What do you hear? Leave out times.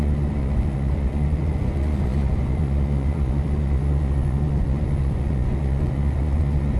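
Car driving at highway speed: a steady rumble of road and engine noise.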